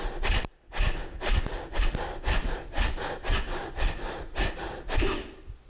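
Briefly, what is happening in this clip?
Kapalabhati (breath of fire).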